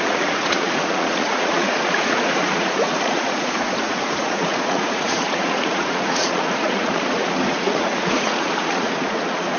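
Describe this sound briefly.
Shallow mountain stream running over rocks in riffles and small cascades.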